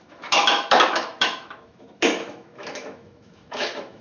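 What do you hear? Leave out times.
Ratchet wrench and socket backing out the 12 mm bolts on a Honda HSS1332 snowblower's auger support bracket.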